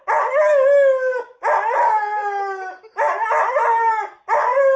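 Dalmatian howling: four long howls in a row, each wavering at first and then falling in pitch.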